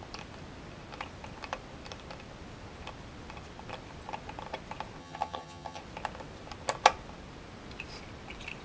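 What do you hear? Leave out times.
Small precision screwdriver working stainless steel screws out of a white plastic candle housing: scattered light clicks and ticks of the metal bit on the screw heads and of the plastic parts being handled.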